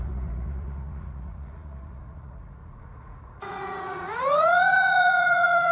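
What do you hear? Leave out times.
A fire truck's diesel engine rumbles and fades as it pulls away.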